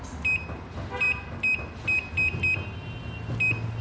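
Key-press beeps from the control panel of a CNY E900 computerised embroidery machine: short, identical high beeps, about eight of them at an uneven pace, one per button press while scrolling through the design file list. A steady low hum runs underneath.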